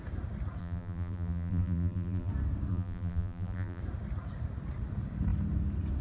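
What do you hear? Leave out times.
Wind buffeting the microphone in slow gusts, over the low rumble of a ferry's engines.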